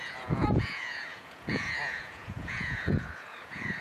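A bird calling over and over: about five short, harsh calls roughly a second apart, with low thumps in between.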